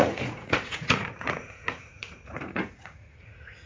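Handling noise: light clicks and paper rustling as the model kit's instruction manual is picked up and leafed through, dying away after about three seconds. Near the end come a few faint high chirps.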